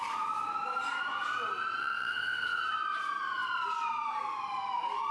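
Siren wailing, its pitch sweeping slowly up and down every few seconds, with a second wail overlapping out of step.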